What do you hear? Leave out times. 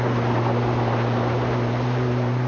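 Kawasaki SX-R 1500 stand-up jet ski's four-cylinder four-stroke engine running steadily at speed over a rush of wind and water.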